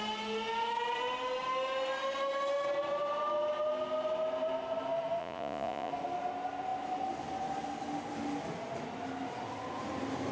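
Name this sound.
electric train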